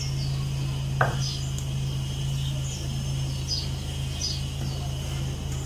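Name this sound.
bird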